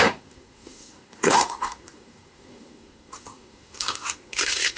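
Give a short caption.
Plastic candy wrapping crinkling and tearing in several bursts as toy lollipops are unwrapped by hand.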